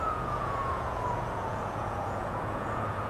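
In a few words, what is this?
siren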